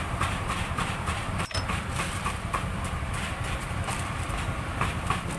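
Knife sawing through a loaf of soft white bread down to a wooden cutting board, in quick even strokes about three a second, over a steady low rumble.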